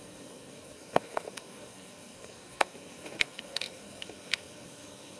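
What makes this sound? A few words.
handling noise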